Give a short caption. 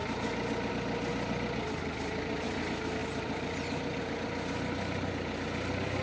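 Linde forklift engine running at a steady idle with brief small rises in pitch.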